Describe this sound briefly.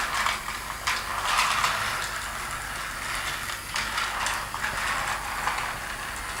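Hasbro My Little Pony Friendship Express toy locomotive running on its plastic track, its small battery motor and plastic gears whirring and clicking steadily.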